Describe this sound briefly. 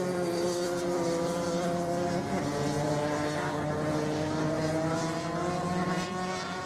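Several motocross bikes racing on a sand track, their engines overlapping and revving up and down.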